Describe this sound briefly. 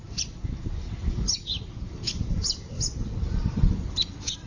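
Male sunbird singing a fast, continuous run of short, sharp, high chirps and trills.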